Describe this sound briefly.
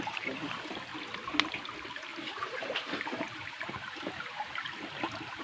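Shallow rocky stream trickling.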